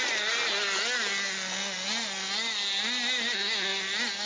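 Nitro RC monster truck's O.S. single-cylinder two-stroke glow engine running under way, its pitch rising and falling in quick swells as the throttle is worked.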